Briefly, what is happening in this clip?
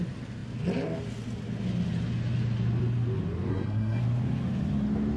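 Several Lamborghini supercars crawling past in a slow queue, their engines idling with short throttle blips that rise and fall in pitch.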